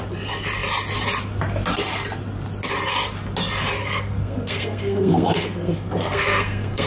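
Metal ladle stirring a simmering soup in a stainless steel pot, scraping and clinking against the pot's side about once a second.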